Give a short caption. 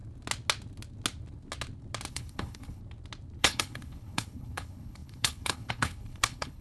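Birch logs burning in a fireplace, crackling with irregular sharp pops and snaps, some single and some in quick clusters, over a steady low rumble.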